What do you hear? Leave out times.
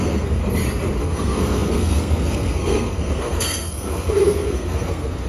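Loaded freight cars rolling past at slow speed: a steady low rumble of steel wheels on rail.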